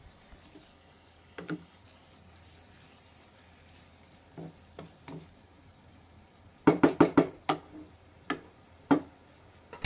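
Wooden spatula knocking and scraping against a metal pot while stirring beef, in scattered strokes with a quick run of about five knocks some seven seconds in and a last pair near the end.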